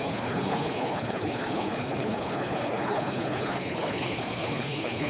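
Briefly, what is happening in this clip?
Electric motor and plastic wheels of a child's battery-powered ride-on toy car running steadily over a tiled floor, a continuous rolling whir.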